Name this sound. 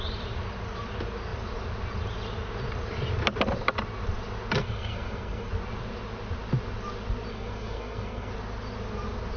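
honey bee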